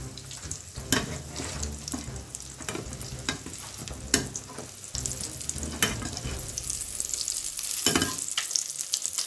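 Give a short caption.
An egg frying in a hot pan, sizzling steadily.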